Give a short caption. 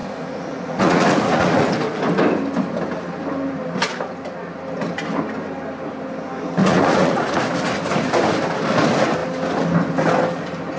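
Tracked scrapyard material handler's engine running steadily as its grab crushes a tipper truck's cab under a load of scrap cars.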